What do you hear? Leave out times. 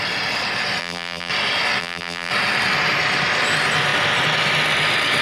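Model railway diesel freight train running along the track, its motor and wheel noise getting steadily louder as it comes closer.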